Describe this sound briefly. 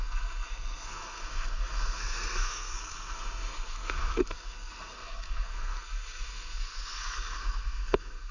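Wind buffeting the microphone of a camera carried downhill on skis, over the hiss and scrape of skis on packed snow, with scattered small clicks.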